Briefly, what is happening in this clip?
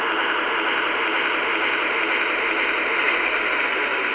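Sound speaker of an HO-scale MTH Milwaukee Road Little Joe E20 model electric locomotive playing its standing idle sound: a steady hiss with a few constant tones, static-like through the small speaker.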